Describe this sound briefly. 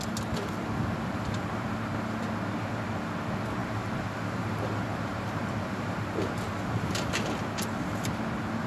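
Steady low mechanical hum.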